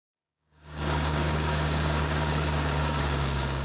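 A construction machine's engine idling with a steady low hum, fading in about a second in.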